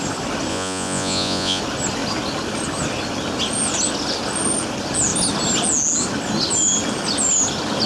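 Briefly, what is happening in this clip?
Small garden birds calling.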